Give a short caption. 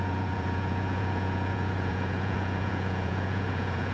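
Large touring motorcycle's engine idling steadily.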